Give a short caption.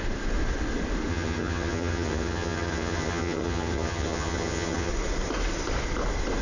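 Ivatt Class 2MT 2-6-2 tank steam locomotive running light past at low speed.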